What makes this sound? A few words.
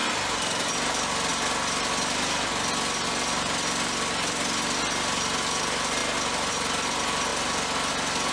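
generator engine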